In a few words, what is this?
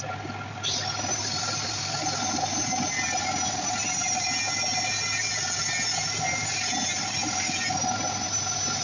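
wood lathe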